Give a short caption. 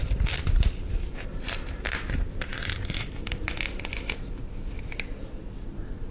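A mandarin being peeled by hand, close-miked: the rind tears away from the fruit in many short, crackling rips.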